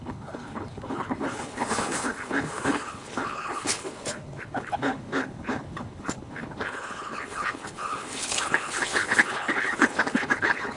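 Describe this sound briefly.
A flock of chickens clucking and calling close by, mixed with many short taps and clicks as the birds peck at the ground next to the microphone.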